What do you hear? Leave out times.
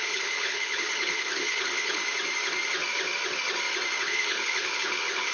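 TaoTao scooter engine running fast and loud.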